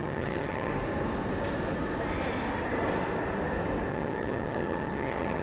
verona - stazione porta nuova
stazione porta nuova
22 October 2009, ~15:00